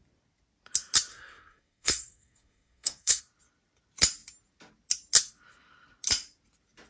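Winter Blade Co. Factor folding knife, with its magnetic detent and magnetic hockey-puck lock, being flicked open and snapped shut over and over. It gives sharp clicks about once a second, some of them doubled.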